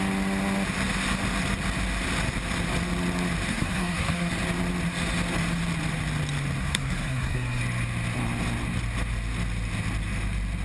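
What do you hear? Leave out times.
Toyota MR2 Turbo's turbocharged four-cylinder engine under hard acceleration through the gears.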